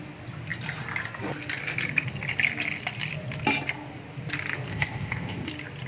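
Thickened milk kulfi mixture poured in a thin stream from a steel pan into clay matka pots and paper cups: a faint trickle and splash, with a few light knocks.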